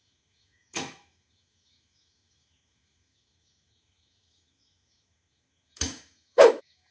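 A 12 V solenoid door lock and its relay switching as a fingerprint unlock is triggered from a phone: a single click about half a second in, then two sharp mechanical clacks half a second apart near the end, the second the loudest, followed by two very quick clicks.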